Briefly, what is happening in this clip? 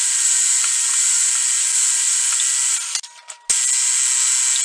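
Milling machine running.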